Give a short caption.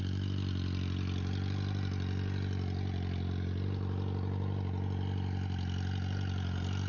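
Suzuki GSX-R 600's inline-four engine idling steadily, running smoothly.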